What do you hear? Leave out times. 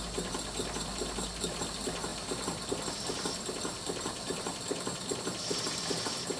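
Three small Cotswold Heritage model steam engines (Perseus, Ariel and Isis) running together on steam, a fast, even mechanical beat with a light steam hiss. They are running smoothly, the left-hand Isis engine's valve timing freshly reset to let steam in just before top dead centre.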